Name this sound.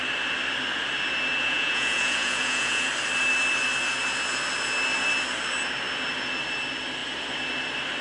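table saw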